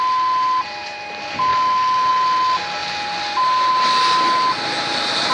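Railway level-crossing warning alarm sounding a steady two-tone cycle, a higher tone for just over a second, then a shorter lower tone, repeating, to warn that a train is coming. A rushing noise builds under it in the last two seconds.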